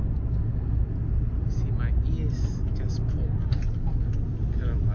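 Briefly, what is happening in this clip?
Steady low rumble of a Eurostar high-speed train running at speed, heard inside the passenger carriage, with faint voices in the background.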